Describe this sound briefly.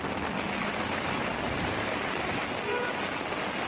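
Heavy rain pouring down onto a wet, waterlogged street: a steady, dense hiss of rain.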